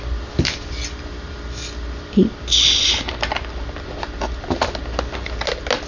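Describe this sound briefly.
Small plastic Tic Tac containers filled with diamond-painting drills clicking and knocking as they are handled and set into the slots of a plastic storage case.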